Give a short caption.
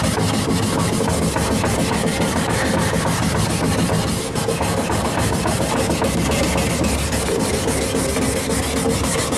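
Folded 1500-grit sandpaper rubbed rapidly back and forth by hand over a plastic headlight lens, a steady scratching that sands off the lens's oxidation.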